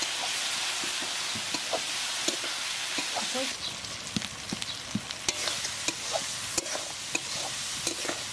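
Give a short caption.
Spice masala frying and sizzling in a metal kadai while a metal spatula stirs it, scraping and clicking against the pan.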